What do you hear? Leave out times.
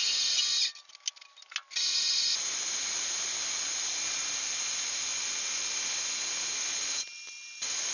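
Wood lathe running with a high-pitched motor whine while a hand sands the spinning wooden piece, making a steady hiss.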